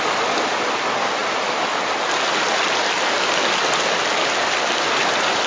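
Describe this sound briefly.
Rushing stream: a steady, even wash of water noise, changing slightly in tone a couple of times.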